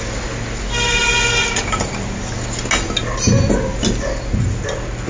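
Scattered knocks and clinks of wooden offcuts and hand tools being handled on a concrete floor. A short ringing tone sounds about a second in.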